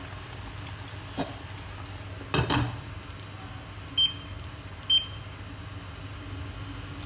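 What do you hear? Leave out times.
Chopsticks clicking against a steel pot of boiling taro stems.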